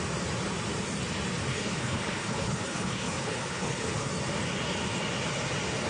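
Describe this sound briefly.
A-10C Thunderbolt II attack jets' twin General Electric TF34 turbofan engines running as the aircraft taxi in a line: a loud, steady jet noise that holds even throughout.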